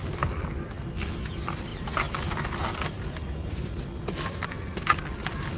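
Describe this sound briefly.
Dry sand-cement lumps crumbling in bare hands, with loose sand and grit pouring back into the bucket: a run of irregular gritty crackles and rustles.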